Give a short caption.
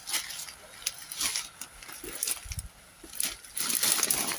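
Footsteps crunching through dry fallen leaves and dead bramble stems, with the undergrowth rustling and crackling as it is pushed through: an irregular run of crackles.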